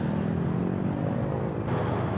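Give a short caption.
Motorbike and scooter traffic running on a street, with engine rumble and tyre noise throughout.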